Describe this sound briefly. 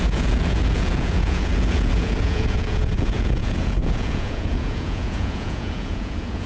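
Freight train of empty double-stack well cars rolling past close by: a loud, steady rumble of steel wheels on rail with a couple of clanks, and wind buffeting the microphone.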